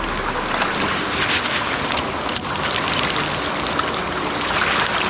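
Steady rush of a swift river running over shallow stones, with a few sharp clicks, the clearest about halfway through and another near the end.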